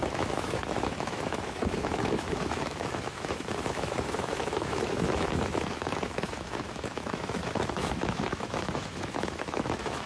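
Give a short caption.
Medium rain falling on a fly tarp over a tent: a steady, dense patter of many separate drops hitting the fabric.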